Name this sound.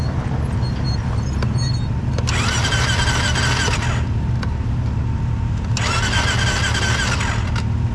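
ATV starter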